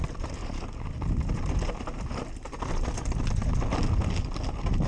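Mountain bike riding fast down a rough dirt trail: tyres rolling over loose dirt and stones, with a dense, irregular clatter of knocks and rattles from the bike over the bumps.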